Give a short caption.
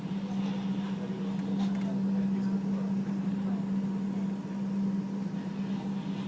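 R142 subway train running at steady speed on elevated track, heard from inside the car: steady wheel-on-rail noise with a steady low hum and a few faint clicks.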